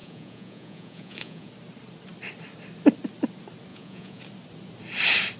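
Prairie dog with its head inside a Cheetos chip bag, eating and rustling: faint crinkles, three sharp clicks in quick succession about two and a half seconds in, and a short crinkly rustle of the bag near the end.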